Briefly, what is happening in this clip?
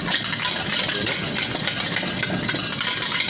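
Egg and ground chilli paste sizzling in a hot wok as a spatula stirs and scrapes it round, with small crackles and scrapes over a steady rush from the gas burner below.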